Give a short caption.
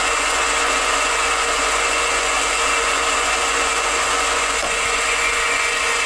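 AMA 714B mini lathe's 550 W motor starting up.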